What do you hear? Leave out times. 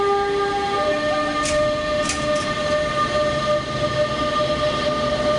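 Bombardier Traxx class 186 electric locomotive pulling out of an underground station.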